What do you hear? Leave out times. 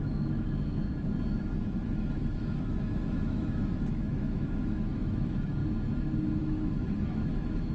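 Boeing 767-400ER jet airliner heard from inside the cabin: a loud, steady rush of air and engine drone with several steady humming tones.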